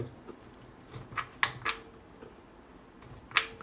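Light clicks and knocks of a cylindrical battery cell being fitted into the copper-faced jaws of a plastic quick-release bar clamp, a handful of faint scattered clicks with the sharpest about three and a half seconds in.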